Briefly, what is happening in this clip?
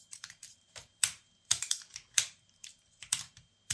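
Irregular sharp clicks and small scrapes of a thin steel bypass shim, a Sparrows Shank, working inside a clear acrylic practice padlock as it tries to pull back the shackle latch. The tool taps against the lock and catches on its parts, without the lock coming open.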